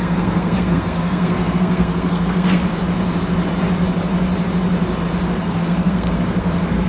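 Steady droning hum of an indoor shooting range's ventilation system, with a few faint clicks.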